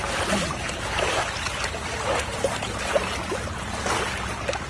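Muddy pond water sloshing and splashing as people wade chest-deep and drag a woven basket sieve through it, sifting makhana (fox nut) seeds from the pond bed.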